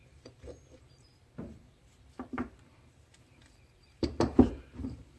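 Small metal fuel-injector parts handled on a wooden workbench: a few light clicks and taps, then a cluster of louder knocks near the end.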